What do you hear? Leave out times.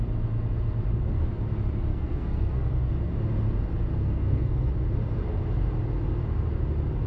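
Cab interior sound of a Volvo A40 dump truck's 13-litre diesel engine running steadily while the truck drives, a constant low engine hum with road and drivetrain noise.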